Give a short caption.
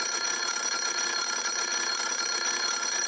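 A bell rings continuously.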